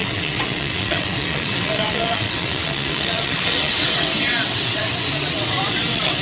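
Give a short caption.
Steady roar of a busy roadside street stall, with the background chatter of a crowd and street traffic.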